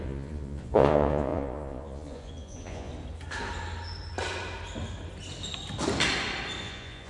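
Hard real tennis ball struck about half a second in: a loud knock that rings on through the echoing court. A second, softer knock follows about five seconds later.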